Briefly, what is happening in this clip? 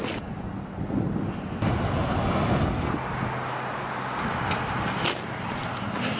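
Footsteps on concrete, a few sharp steps over a steady low hum.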